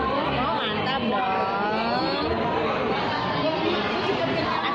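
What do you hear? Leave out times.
Several voices talking over one another: chatter in a large room.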